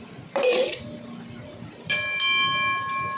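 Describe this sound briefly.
Metal puja vessels, a brass glass and pot, knocking against each other and the aluminium basin as they are washed after scouring.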